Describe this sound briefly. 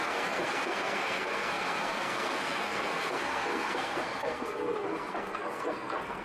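Passenger train running, heard from inside the carriage.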